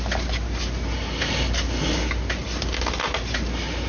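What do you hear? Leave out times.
Hands handling a plastic pen-type multimeter: rustling and light plastic clicks.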